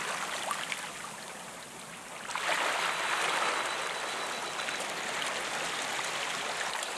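Small sea waves washing up over sand and around rocks and draining back, with a soft hiss of foam. The first wash fades away, and a new one rolls in about two seconds in.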